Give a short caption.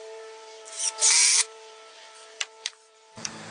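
Power drill driving screws into pine lumber braces.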